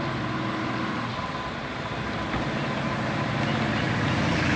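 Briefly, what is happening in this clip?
Street traffic.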